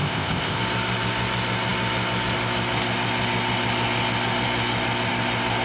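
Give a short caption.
Hot-air blower of a BGA rework station running steadily, a constant whir with a low hum and a thin steady tone, blowing hot air to reflow the solder balls of BGA RAM chips onto a laptop logic board.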